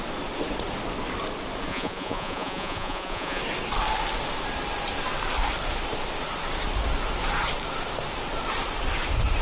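Soft scraping and dabbing as coarse ground coconut paste is wiped off a stone roller and gathered by hand on a flat stone grinding slab (ammikkallu), with a few faint clicks and low soft thuds, over a steady outdoor background.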